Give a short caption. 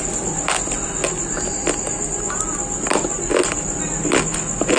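Close-miked crunching and chewing of pieces of multani mitti (Fuller's earth clay) in the mouth.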